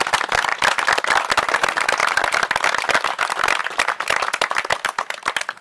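A small group applauding, with one pair of hands clapping close by and loudest. The clapping thins out near the end.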